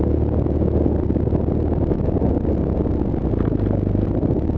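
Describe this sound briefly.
BMW R1200GS boxer-twin engine running under way on a dirt road, heard from the rider's helmet.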